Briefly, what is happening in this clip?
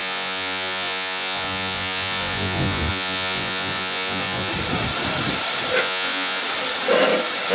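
Steam hissing steadily from a standing GWR 2251 Class 0-6-0 steam locomotive.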